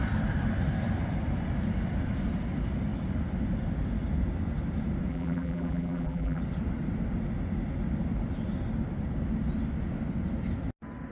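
Steady low rumble of CAF Urbos trams at a tram stop, one standing at the platform and one running away along the track.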